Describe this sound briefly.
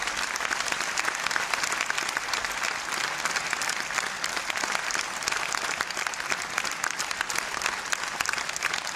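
Audience applauding steadily: dense, even clapping that holds at the same level throughout.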